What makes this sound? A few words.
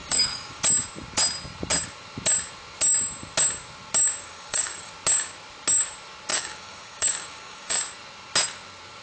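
hammer on anvil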